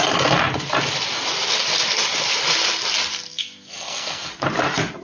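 Kitchen handling noise while coating raw chicken in flour and cornstarch: a loud rustling hiss of about four seconds with clinks of dishes, then a shorter burst near the end.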